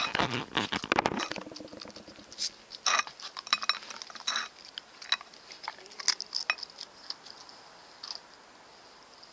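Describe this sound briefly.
A dog licking and chewing a soft meat loaf off a plate: irregular wet smacks and small clicks and knocks against the plate.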